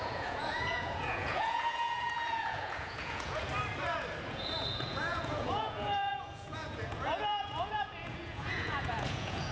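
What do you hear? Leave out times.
Basketball being dribbled and bouncing on a gym's hardwood floor, against a steady din of overlapping spectator and player voices in the hall.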